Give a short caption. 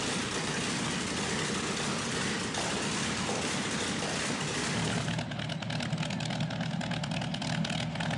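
Mikulin AM-38 V12 aero engine running hard, in three cuts. First a dense, loud test-stand run.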